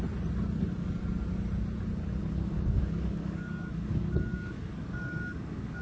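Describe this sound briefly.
Komatsu D65PX crawler bulldozer's diesel engine running.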